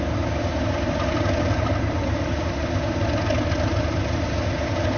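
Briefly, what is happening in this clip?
An engine idling steadily throughout, with a few faint knocks now and then.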